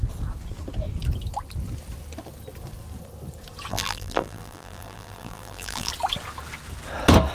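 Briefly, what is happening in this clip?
Handling sounds in a small fishing boat: scattered knocks, clicks and rustles of gear and a freshly landed bass being moved about on the deck, with water splashing at times.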